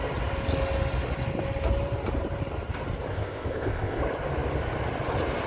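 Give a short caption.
Kobelco SK200 hydraulic excavator's diesel engine running steadily as it digs and swings its loaded bucket.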